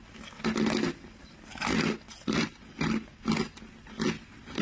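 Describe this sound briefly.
Hard ice crunching as it is bitten and chewed close to the microphone.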